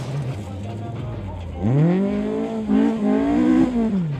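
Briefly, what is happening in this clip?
Subaru Impreza rally car's flat-four engine running hard on a dirt stage.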